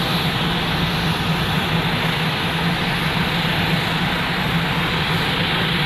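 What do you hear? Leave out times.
Turboprop engines of a Basler BT-67, a DC-3 converted to Pratt & Whitney PT6A turbines, running with a loud, steady noise and a low hum.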